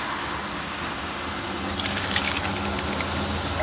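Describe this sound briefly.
Wood-splitting machine's blade chopping blocks of wood into kindling: sharp cracks and splintering.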